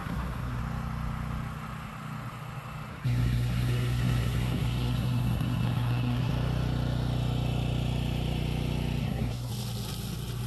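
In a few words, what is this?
tractor engine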